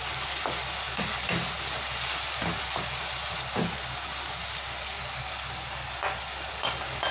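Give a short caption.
Chopped onions frying faintly in oil in a pan, a steady sizzle. The wooden spoon stirring in green peppers gives a quick run of light taps against the pan.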